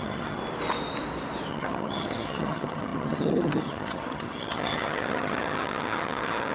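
Small birds chirping, a string of high arching calls in the first half, with a short low rustle about three and a half seconds in. From about five seconds on, a steady hiss of road traffic swells up.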